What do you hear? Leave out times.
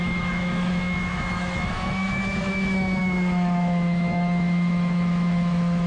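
Random orbital sander running steadily while sanding a cork decoy body: a loud, even motor hum whose pitch wavers a little now and then.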